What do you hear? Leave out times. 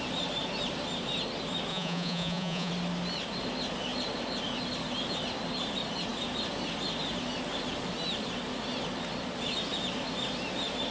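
Dense chorus of hundreds of newly hatched broiler chicks peeping continuously, many short high cheeps overlapping, over a faint low steady hum.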